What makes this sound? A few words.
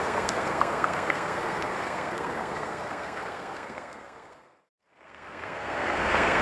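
river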